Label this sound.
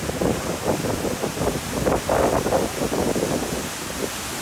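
river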